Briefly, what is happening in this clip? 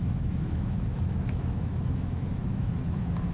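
Outdoor ambience: a steady high-pitched insect drone over a low rumble, with a few faint clicks.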